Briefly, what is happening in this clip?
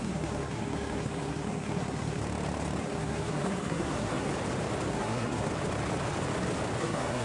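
Nine-cylinder Shvetsov ASh-62IR radial engines of a Lisunov Li-2.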